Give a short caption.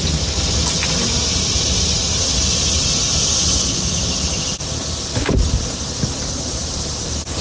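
Defensive honey bees buzzing.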